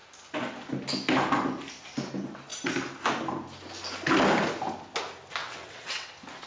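Irregular footsteps, knocks and clatter of people moving about a room, with a faint low hum under the middle.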